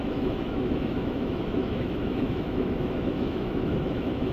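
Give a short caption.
Dairy milking-shed machinery running: a steady mechanical rumble and hum from the milking plant during milking, even throughout.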